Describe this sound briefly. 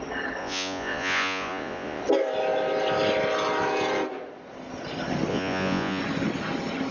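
Union Pacific diesel locomotives passing close with the multi-chime air horn sounding.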